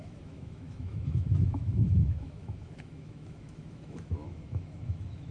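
Low rumbling thuds picked up by a handheld microphone held close to the mouth, strongest about one and a half seconds in and again briefly later, with no clear words.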